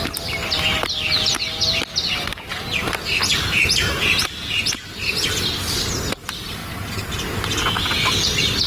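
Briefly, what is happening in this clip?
Birds chirping, with long runs of rapid, evenly repeated high chirps.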